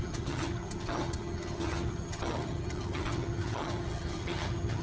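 Brake pad pillow-packing (flow-wrap) machine running with a steady hum. A sharp clack comes about every 1.3 seconds, one per pack at its 45-bags-a-minute setting, with lighter knocks in between.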